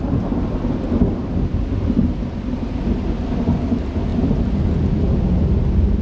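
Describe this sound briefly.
Steady rain falling in a thunderstorm, with a continuous low rumble of thunder underneath and many separate drops striking close by.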